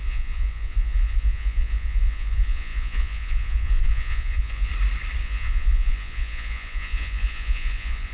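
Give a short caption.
Dog sled travelling along a packed-snow trail: a continuous rushing, rumbling noise from the runners on the snow and wind buffeting the microphone, swelling and easing in loudness.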